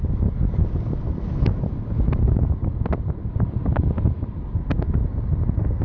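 Wind buffeting the phone's microphone in a moving car, over a steady low road rumble, with scattered sharp clicks throughout that grow thicker near the end.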